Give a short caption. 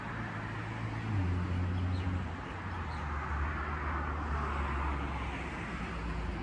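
Road traffic.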